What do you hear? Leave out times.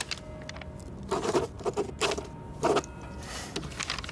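Papers rustling and shuffling on a desk, and a pen scratching across paper as a document is signed: a run of irregular short rustles and scrapes.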